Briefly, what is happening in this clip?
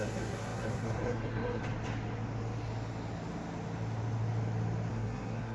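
MTR M-train subway train at the platform: a door-closing warning tone sounds.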